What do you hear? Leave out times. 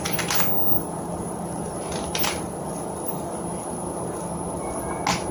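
Typing on a computer keyboard.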